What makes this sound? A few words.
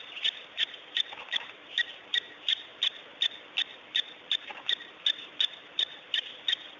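clicks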